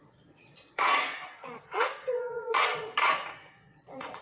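Perforated metal stovetop grill plate clattering and clanking as it is handled and set onto its metal base pan, in several sharp knocks, the loudest about a second in.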